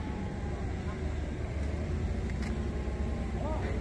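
Forklift engine running steadily with a low rumble, with a few brief voices heard near the end.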